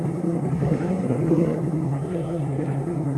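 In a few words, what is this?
hum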